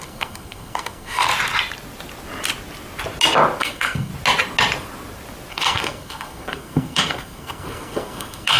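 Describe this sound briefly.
Irregular small clicks and taps of hand tools and hard plastic RC-car parts being handled while screws are undone on the buggy's chassis.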